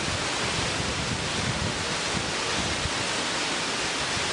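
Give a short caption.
Waterfall roar.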